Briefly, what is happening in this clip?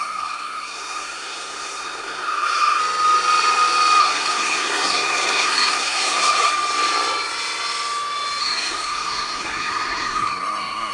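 Scale RC CH-47 Chinook tandem-rotor model helicopter in flight: a steady high whine from its drive with the swish of its twin rotors.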